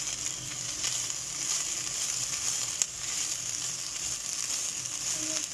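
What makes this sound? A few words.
frying food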